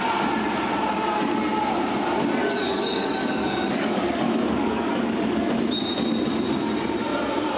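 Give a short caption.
Water polo match sound in an indoor pool: players' shouts over splashing water.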